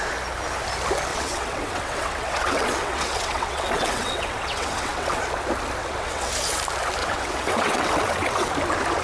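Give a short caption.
Shallow river water flowing and rippling over a stony riffle close to the microphone, an even rushing wash, with now and then a brief louder swish.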